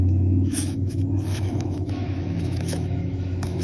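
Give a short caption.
Yu-Gi-Oh trading cards being flipped through by hand, the cards sliding and flicking against each other in faint rustles and light clicks.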